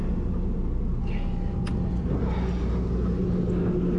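Sportfishing boat's engine running with a steady low drone and hum, with one sharp click about one and a half seconds in.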